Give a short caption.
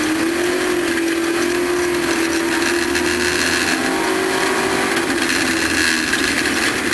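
Race truck engine running hard at racing speed.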